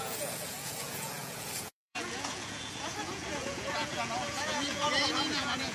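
Chatter of a crowd of shoppers in a busy street market, several voices overlapping, over steady road traffic. The sound drops out completely for a moment about one and a half seconds in.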